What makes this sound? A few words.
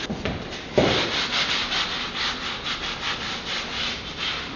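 rag on canvas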